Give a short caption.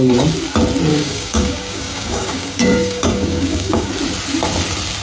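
Metal slotted spoon stirring and scraping in a kadai, knocking against the pan in quick runs of clicks, while mutton brain with onion and green chilli fries in oil with a steady sizzle.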